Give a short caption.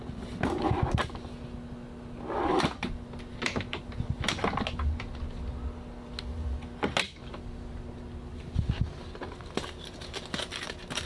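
Hands handling a truck cab's hard plastic dashboard and fabric seats: irregular clicks, taps and rustles.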